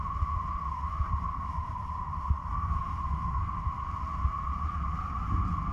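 Wind rushing over a camera carried up on a kite: a steady low buffeting rumble under a constant, slightly wavering whistling hum.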